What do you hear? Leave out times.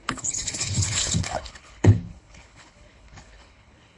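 Toy cars splashing into a pool of water.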